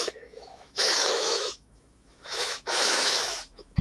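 Three loud breathy rushes of air close to the microphone, each about half a second to a second long, with gaps between them. A short low thump comes near the end.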